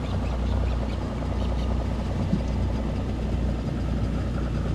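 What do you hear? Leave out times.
An engine running steadily with a low, even drone.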